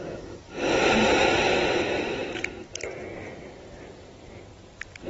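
A person's long audible exhale, a sigh-like breath out starting about half a second in and lasting about a second and a half, then near silence with a couple of faint clicks.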